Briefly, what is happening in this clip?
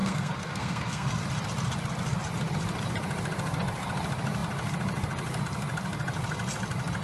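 Miniature steam locomotive and its ride-on train running along the track: a steady rumble of wheels on the rails and the working locomotive, with no break.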